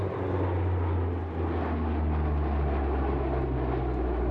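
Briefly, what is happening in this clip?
JASDF Lockheed C-130H Hercules's four Allison T56 turboprop engines and propellers humming loudly as the aircraft passes low overhead. The low propeller hum drops in pitch in steps as it goes by.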